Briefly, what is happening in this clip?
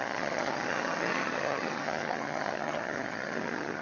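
BMW F 850 GS Adventure's parallel-twin engine running, with wind and tyre noise as the motorcycle rides over gravel.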